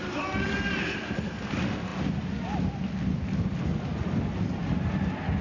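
Steady crowd noise in a football stadium, with a few faint distant shouts.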